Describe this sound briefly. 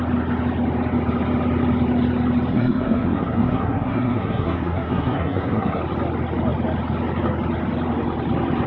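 Long-reach demolition excavator's diesel engine running steadily.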